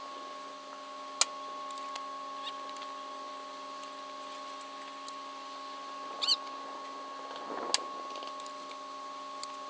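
A single sharp crack from an air rifle shot about a second in, over a faint steady hum. A few lighter clicks follow, with a second sharp click later on.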